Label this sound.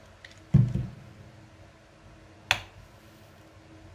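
spray bottle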